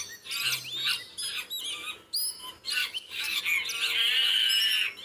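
Chimpanzees calling: a string of short, high squeals that rise and fall, then a longer, steady high call about four seconds in.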